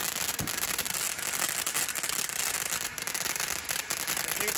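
Handheld firework fountain spraying sparks: a continuous crackling hiss packed with tiny pops.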